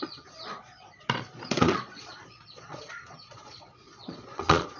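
An old metal amplifier case being handled and set down on a wooden table: a knock about a second in, a clatter near two seconds, and a sharp knock near the end. Birds chirp quickly and steadily throughout.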